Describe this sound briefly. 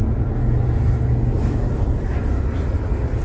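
Steady low rumbling noise, with a few faint clicks scattered through it.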